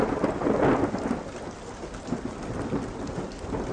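Rain falling with a roll of thunder, loudest in the first second or so and then easing into steady rain.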